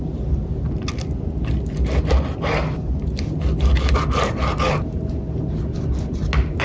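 Kitchen food-preparation sounds: a run of quick scraping, rasping strokes for a few seconds, then a couple of sharp clicks near the end.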